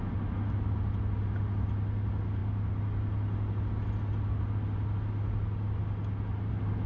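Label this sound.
car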